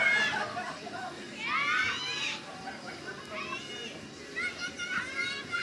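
Children shouting and calling out, with several high-pitched calls that rise and fall, over a steady background of chatter.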